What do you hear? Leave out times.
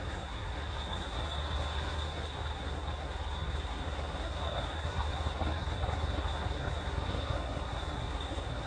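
Class 20 diesel locomotive approaching slowly, its engine running with a steady high whistle over a low rumble.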